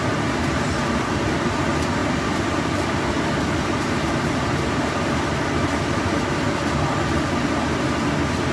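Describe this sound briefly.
A steady fan-like whir with a faint hum, unchanging throughout.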